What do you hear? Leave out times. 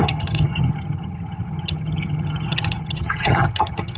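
Fat bike riding on a snowy trail: a steady low rumble from the fat tyres rolling over packed snow and the bike shaking on the trail, with a few short bursts of hiss and several sharp knocks as it goes over bumps.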